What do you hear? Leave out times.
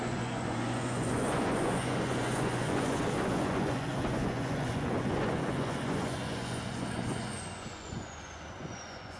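Tatra 815 trial truck's diesel engine working hard under load as it churns through deep mud.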